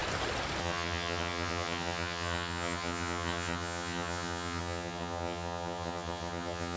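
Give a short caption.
Steady rush of a high, swollen river, water running past snags and stumps along the bank.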